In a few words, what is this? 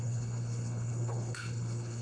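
revolver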